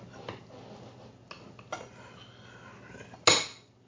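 Metal cutlery scraping and clicking against the dish as a serving of chicken pot pie is cut out and lifted, with one loud clatter about three and a half seconds in.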